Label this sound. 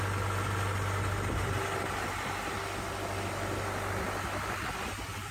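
diesel engine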